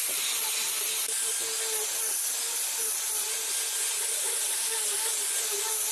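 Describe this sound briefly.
Angle grinder fitted with a sanding disc running steadily while sanding a length of softwood, with a steady motor whine under the hiss of abrasive rubbing on the wood.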